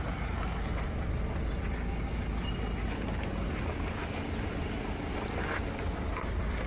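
Steady low rumble of an idling vehicle engine, with two light clicks about five and a half seconds in.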